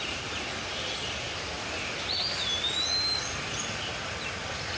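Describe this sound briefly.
Outdoor birdsong over steady background noise.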